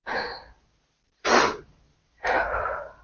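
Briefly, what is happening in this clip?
A woman breathing hard between sets of burpees.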